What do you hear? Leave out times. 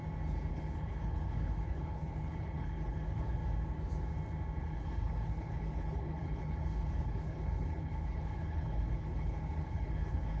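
Passenger ferry's engine running steadily under way: a deep rumble with a steady whine of several tones above it, mixed with the rushing wash of the boat's wake.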